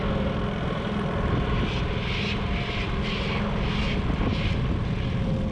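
A boat's outboard motor running under way, loud and steady with heavy wind noise and a rhythmic hiss about twice a second; it cuts in suddenly.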